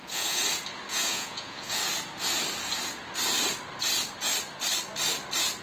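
Aerosol spray paint can spraying a coat of white paint in about a dozen short hissing bursts, the bursts getting shorter and quicker toward the end.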